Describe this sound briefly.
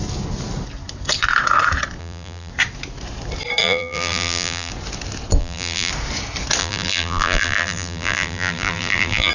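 Close-miked kitchen handling sounds.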